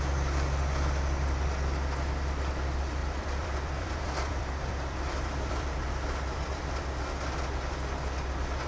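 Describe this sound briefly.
Heavy truck at highway speed, heard inside the cab: a steady low engine drone over tyre and wind noise.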